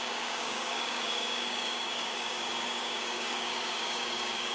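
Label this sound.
table saw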